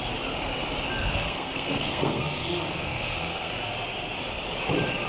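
Several mini radio-controlled cars racing on carpet, their electric motors giving a continuous high whine over tyre noise, with a few short beeps.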